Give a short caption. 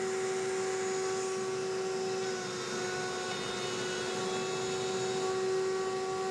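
Electric router mounted in a router table, running at a steady high-pitched whine while a Vera wood plane block is fed along the fence to cut a slot for the screw cap.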